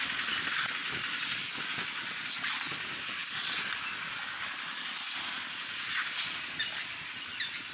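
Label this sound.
ambience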